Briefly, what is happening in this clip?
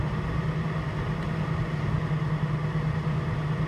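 Airbus A321 jet engines at low taxi thrust heard inside the cabin: a steady drone with a strong low hum and no spool-up.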